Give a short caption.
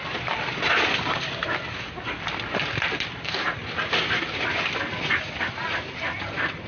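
A leashed dog rummaging in dry banana leaves and straw, the leaves rustling and crackling.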